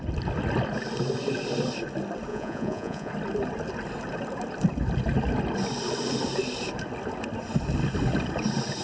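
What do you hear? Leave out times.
Scuba diver breathing through a regulator, heard through the camera's underwater housing.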